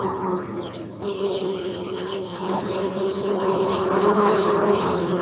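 A bee buzzing in flight, a wavering hum that starts abruptly, dips about a second in, then holds steady and grows a little louder.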